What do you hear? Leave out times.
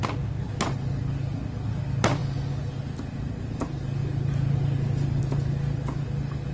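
A large knife chopping on a thick wooden chopping block: a series of irregular knocks.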